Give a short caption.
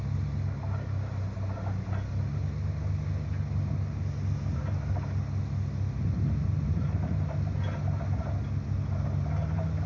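Borewell drilling rig's engine running steadily under load, its note rising and falling slightly from time to time, with scattered metallic clanks over a steady hiss.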